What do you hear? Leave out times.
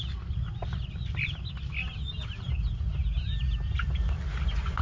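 A flock of young Rhode Island Red chickens clucking and cheeping softly and continuously.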